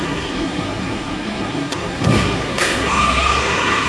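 Feeler VMP-40A CNC vertical machining center starting its program: a low thump about two seconds in, a short burst of hiss, then a steady high whine from about three seconds in as the machine gets running.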